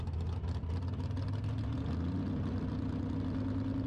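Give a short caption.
Freshly rebuilt 355 cubic-inch small-block Chevy V8 with a solid roller cam and bigger headers, running mostly at a steady idle.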